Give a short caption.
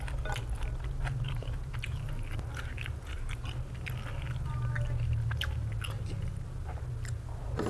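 A person chewing and eating noodle soup, with many scattered sharp wet mouth clicks and smacks, over a steady low hum.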